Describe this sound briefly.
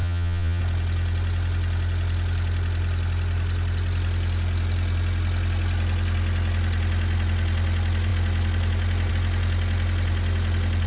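Fordson E83W's four-cylinder side-valve engine idling steadily, with its noisy tappet adjusted.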